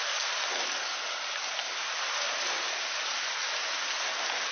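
Steady rain falling on wet pavement and puddles: an even hiss of drops with no single louder event.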